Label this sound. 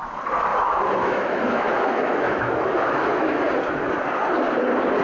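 wading water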